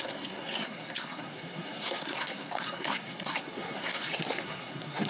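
Hands splashing and rubbing in shallow river water to scrub off a clay coating: a string of small, irregular splashes and swishes over the steady wash of the river.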